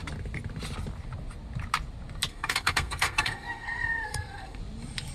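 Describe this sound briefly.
Sharp plastic clicks and rattles from a car's dashboard AC/heater push-button switch module being worked loose from the climate-control panel by hand.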